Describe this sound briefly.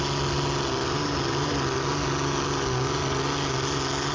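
Pulling tractor's engine running hard at full throttle under load as it drags the weight-transfer sled, at a steady pitch.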